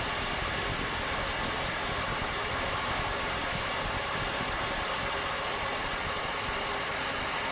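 Kobalt KIW 124B-03 24V brushless mid-torque impact wrench in mode 3, hammering steadily without a break on a nut torqued to 1,000 ft-lbs as it works to break it loose.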